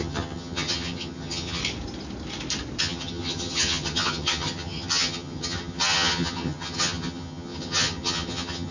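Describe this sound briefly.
Clothes hangers clicking and clinking against each other and the closet rod as hanging clothes are pushed aside and pulled out, in irregular, fairly quiet knocks.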